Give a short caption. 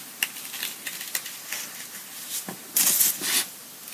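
Small pointed scissors snipping through a sheet of white paper in soft, quick, irregular cuts as a papercut figure is cut freehand.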